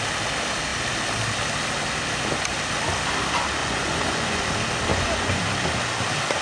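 Steady rushing hiss of swimming-pool water running and splashing, with no change in level.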